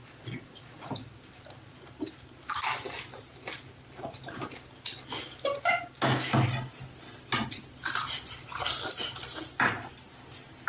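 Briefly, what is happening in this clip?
People crunching and chewing pani puri (golgappa), the hollow fried puris bitten in quick, irregular mouthfuls.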